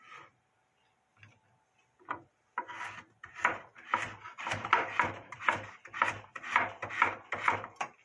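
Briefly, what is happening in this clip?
Chef's knife chopping cucumber on a wooden cutting board.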